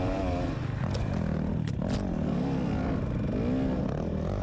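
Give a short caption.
Husqvarna TX 300 two-stroke enduro motorcycle engine under constantly changing throttle.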